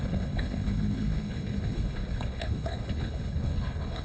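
Steady low outdoor rumble with a few short clicks scattered through it.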